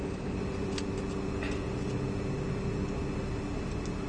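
Steady low mechanical hum with a few constant tones in it, and two faint clicks about a second and one and a half seconds in.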